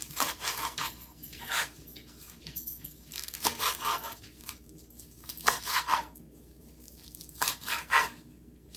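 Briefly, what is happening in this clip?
A kitchen knife chopping fresh spinach leaves on a plastic cutting board: short runs of crisp cuts through the leaves, with brief pauses between the runs.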